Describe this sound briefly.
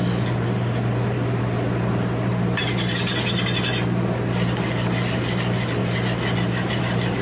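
Steady low hum from a rolled ice cream machine's refrigerated steel plate.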